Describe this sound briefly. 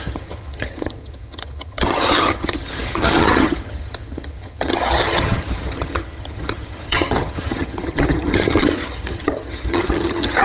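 Cardboard shipping box being opened by hand: packing tape torn off and cardboard flaps scraping, rustling and crinkling in irregular bursts, with short taps and clicks as the box is handled.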